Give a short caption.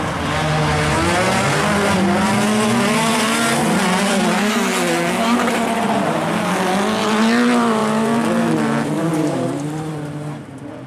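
A pack of rallycross cars of up to 1600 cc racing flat out, several engines revving at once with their pitch climbing and dropping through the gear changes.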